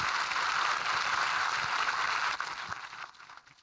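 Audience applauding, steady at first, then fading away over the last second or so.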